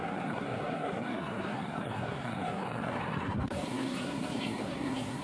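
A steady mechanical hum like an idling engine, with a short low thump about three seconds in. The sound changes abruptly just after the thump.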